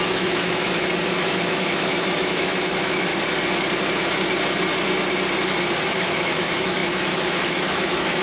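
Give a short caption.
Woodland Mills HM126 portable bandsaw mill running steadily under power, its gas engine held at a constant speed while the band blade is pushed slowly along through a log.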